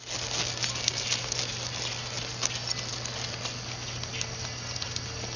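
A horse's hoofbeats on soft arena dirt: irregular dull taps and crackles over a steady low hum and hiss.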